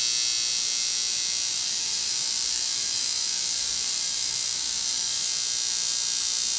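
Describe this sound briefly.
Heliognosis AR1 VLF receiver turning the electromagnetic noise of nearby houses and street lights into sound.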